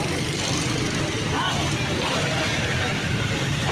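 A vehicle engine idling steadily under busy street noise, with people's voices calling out briefly a few times.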